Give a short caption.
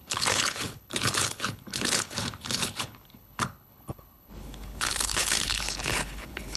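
Slime being squeezed, stretched and torn by hand: a fast, irregular run of sticky clicks, pops and crackles.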